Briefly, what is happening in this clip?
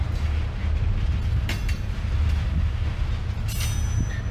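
Freight train covered hopper cars rolling past on a curve.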